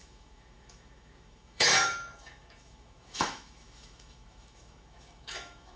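Three metallic clanks: the loudest, with a short ring, about one and a half seconds in, then two softer ones. The steel lifting chains and shackles knock as a cast iron surface plate rolls over on its chain sling.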